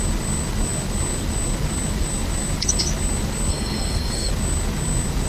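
Steady low background rumble with a faint high-pitched steady tone, and one short sharp click about two and a half seconds in.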